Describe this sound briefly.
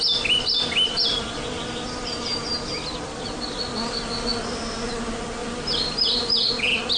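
Hundreds of honey bees foraging at cherry blossom, a steady low hum throughout. Songbirds sing over it in five short bursts of quick falling notes, louder than the hum, with brief high trills between them.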